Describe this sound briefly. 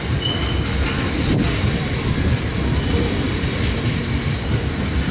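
Loaded bogie oil tank wagons of a freight train rolling past at close range, wheels clattering over the rail joints in a steady rumble.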